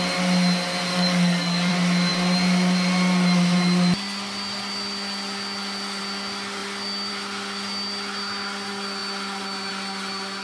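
Electric random orbital sander running steadily against flaking paint and fiberglass, a constant motor whine with a hum under it. About three and a half seconds in, it drops in loudness and its pitch steps up slightly, then holds steady.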